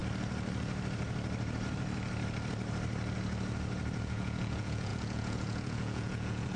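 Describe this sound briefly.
A boat's engine running steadily while under way, a low, unchanging hum.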